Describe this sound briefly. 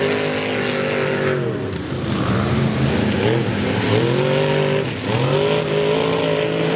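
Mega mud trucks' engines revving hard as they churn through a deep mud bog, the engine pitch dropping and climbing again and again with the throttle, over a thick hiss of spinning tyres and flying mud.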